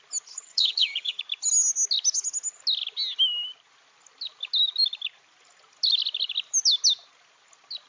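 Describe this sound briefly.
European robin singing.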